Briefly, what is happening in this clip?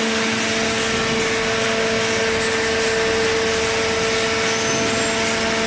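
Hydraulic cardboard baler's power unit (electric motor and hydraulic pump) running: a steady hum with a constant low tone over a broad hiss.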